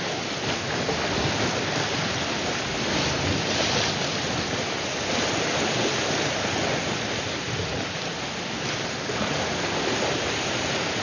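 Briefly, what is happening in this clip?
Sea waves breaking and washing against a rocky shore in a steady surf.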